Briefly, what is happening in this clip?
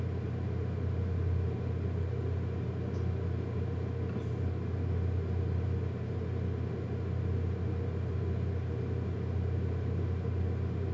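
Steady low hum of room background noise, unchanging throughout, with no distinct sounds on top.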